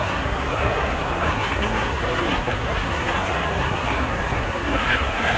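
Steady noise of water washing over the shore, with a low rumble of wind on the microphone.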